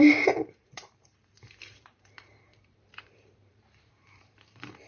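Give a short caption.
Foamy slime mixed with shaving foam being squeezed, kneaded and pulled apart by hand: wet crackling, popping and tearing sounds.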